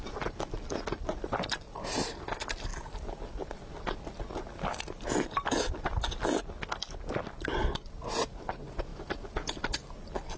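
A person eating: chewing and biting food, with many short wet clicks and a few louder, longer bursts.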